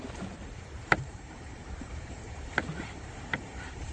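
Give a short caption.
Kitchen knife chopping cucumber on a wooden cutting board: about a dozen sharp taps at uneven intervals over a steady low rumble.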